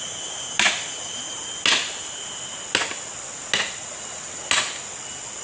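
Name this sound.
chopping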